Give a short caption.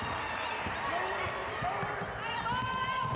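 Live game sound from a basketball court: a basketball bouncing on the hardwood floor, with voices echoing in the gym.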